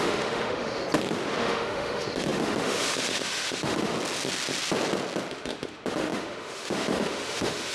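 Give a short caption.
Triplex TXB764 X-Effects firework cake (battery of 30 mm tubes) firing.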